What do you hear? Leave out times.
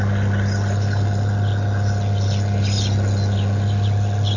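A steady low machine drone at constant pitch, with faint short bird chirps scattered over it.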